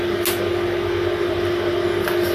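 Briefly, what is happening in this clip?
Dry semolina pouring from a plastic packet into a stainless steel bowl.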